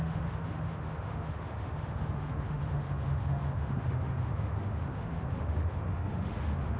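Outdoor ambience: an uneven low rumble throughout, with a faint, fast, even high pulsing of insects over it.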